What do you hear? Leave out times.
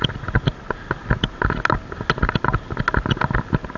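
Mountain bike rattling and jolting as it rolls downhill, heard through the bike-mounted action camera: a dense run of knocks and clatter with a low rumble, heavy over a rough grass track.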